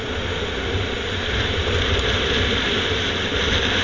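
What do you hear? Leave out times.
Wind rushing over the microphone and longboard wheels rolling over rough asphalt at speed, a steady rumbling hiss.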